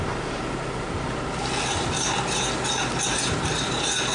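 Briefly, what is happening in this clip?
Metal spoon stirring and scraping around a stainless steel skillet of sugar mixture on the heat.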